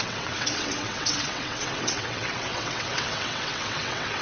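Chicken-and-cheese stuffed bread rolls deep-frying in hot oil: a steady sizzle dotted with many small crackles and pops.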